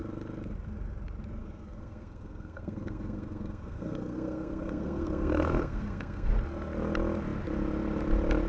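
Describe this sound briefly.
2005 Honda 400EX ATV's single-cylinder four-stroke engine running under way on a dirt trail, its note rising and easing as the throttle is worked. Occasional sharp knocks and rattles from the quad riding over the rough ground.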